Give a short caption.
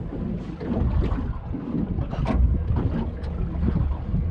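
Wind buffeting the microphone over waves slapping an aluminium dinghy's hull, with scattered irregular knocks.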